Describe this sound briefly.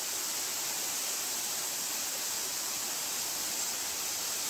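Shallow river rapids rushing steadily, white water pouring over rocks.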